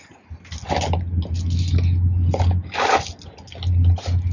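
Foam polishing pad on an orbital polisher being rubbed over a fiberglass boat hull to spread ceramic coating: a few short scuffing swishes over a low steady hum.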